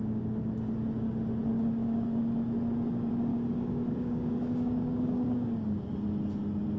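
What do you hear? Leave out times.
MAN NG 323 (Lion's City G) articulated bus engine pulling under load, its pitch climbing slowly.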